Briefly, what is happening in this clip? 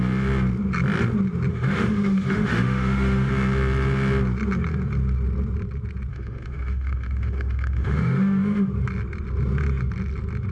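UTV engine running hard under race load, heard from inside the cab, its pitch climbing and dropping repeatedly as the throttle is worked.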